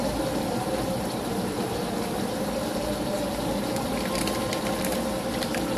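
Mutton and tomatoes cooking in a pressure-cooker pot on a gas burner: a steady low sound of the meat and tomato juices simmering. A few light clicks come in the last two seconds.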